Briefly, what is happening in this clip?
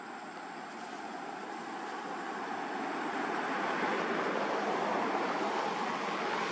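A passing motor vehicle.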